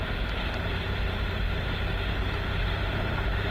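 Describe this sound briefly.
Adventure motorcycle's engine running steadily while riding a dirt forest road, mixed with wind and tyre noise.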